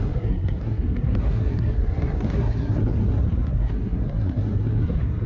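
Saturn V S-IC first stage's five F-1 rocket engines firing on a static test stand: a steady, deep rumble of rocket exhaust, heaviest in the bass, with scattered faint crackles.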